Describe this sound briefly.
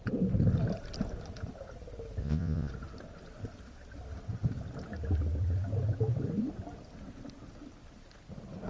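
Muffled underwater sound through a submerged camera.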